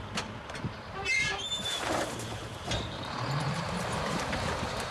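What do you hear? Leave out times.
Garbage truck at work.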